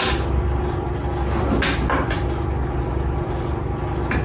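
A few sharp light clicks and knocks from the laser engraver's metal frame being handled and moved on the table: two near the start and two more about one and a half seconds in, over a faint low hum.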